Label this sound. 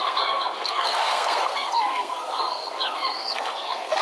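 birds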